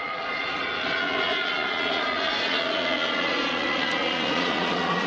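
Airbus A320 jet engines heard from inside the cabin: a steady rushing hum with several whining tones, swelling in level over the first second.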